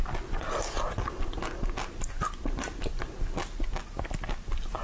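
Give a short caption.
Close-miked biting and chewing of a green-skinned, yellow-fleshed fruit: many sharp crunching bites and chews coming in quick, irregular runs.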